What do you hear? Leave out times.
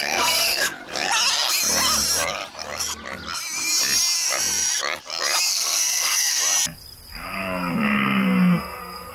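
A run of three animal calls. First a dolphin gives many quick whistles that rise and fall.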